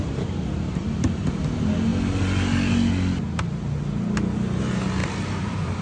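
A motor vehicle engine running close by, rising and falling in pitch and loudest about two and a half seconds in, with three sharp taps.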